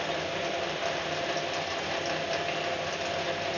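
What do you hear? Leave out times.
Steady rainfall: a dense, even patter of many small drops.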